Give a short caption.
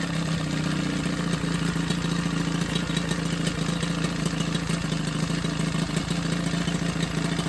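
Johnson 9.9 hp two-stroke twin-cylinder outboard idling steadily in a test tub, its carburetor freshly rebuilt; a pretty quiet-running idle.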